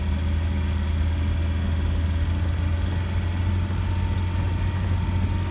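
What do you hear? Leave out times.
Land Rover engine and drivetrain heard from inside the cabin while driving along a rough lane: a steady low drone with road noise, holding an even pace throughout.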